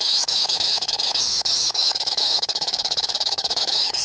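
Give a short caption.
Nestlings begging for food: a continuous, loud, high-pitched shrill chorus of rapid squeaky calls.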